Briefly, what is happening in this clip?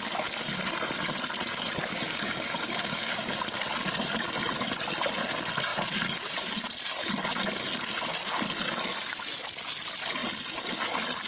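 A stream of water pours from a pipe into a plastic-lined bathtub and splashes over a person's legs, a loud, steady rush.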